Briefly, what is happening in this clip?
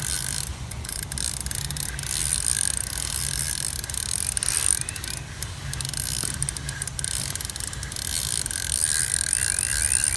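Fishing reel ticking in short runs of rapid clicks as a hooked lake trout is played through the ice hole, with a faint steady low hum underneath.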